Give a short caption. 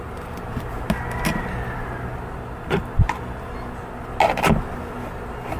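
A few scattered light knocks and clicks of drink glasses and a plastic container being handled on a table, over a faint room background.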